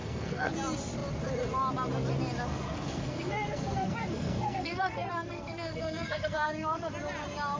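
Several people talking over road traffic, with a vehicle engine running steadily close by.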